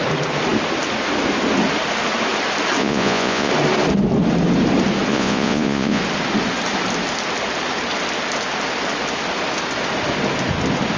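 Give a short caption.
Heavy rain pouring down steadily in a thunderstorm.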